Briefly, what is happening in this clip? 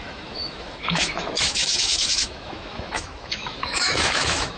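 Camp gear being handled.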